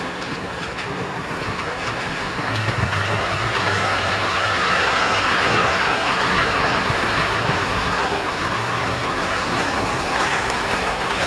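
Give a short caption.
A 00 gauge model steam locomotive and its goods wagons running on the track, a steady rattling rush of wheels and motor.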